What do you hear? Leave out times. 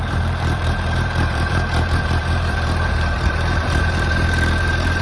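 Mahindra Arjun tractor's diesel engine running steadily as the tractor works a rotavator through weeds and soil.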